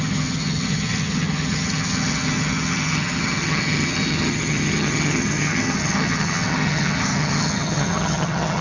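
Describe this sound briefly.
Aerolite 103 ultralight's engine and propeller running at takeoff power as it rolls, lifts off and climbs past.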